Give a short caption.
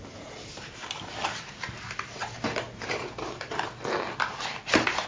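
A cardboard microphone-kit box being opened and its packaging handled.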